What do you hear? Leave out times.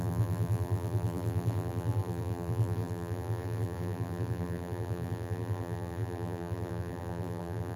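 Electrolux Top 8 top-loading washing machine running with a steady low motor hum and no pauses.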